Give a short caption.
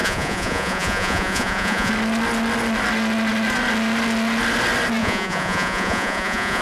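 Autocross car's engine heard from inside the stripped cabin, run hard.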